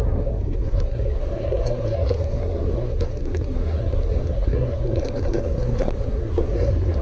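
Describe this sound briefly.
Hardtail mountain bike rolling over a dry gravel and sand trail, heard through a handlebar-mounted camera: a loud, steady rumble of the tyres and frame, with many small clicks and rattles as the bike bounces over stones.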